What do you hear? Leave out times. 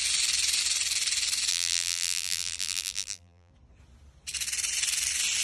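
Rattlesnake shaking its tail rattle: a continuous high, dry buzz of very fast clicks.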